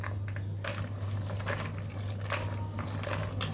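Fingers pushing finely chopped onion around a stainless steel bowl: scattered light clicks and rustles of onion pieces against the steel.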